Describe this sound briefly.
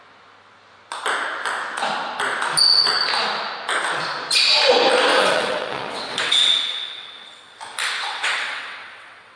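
Table tennis ball in play.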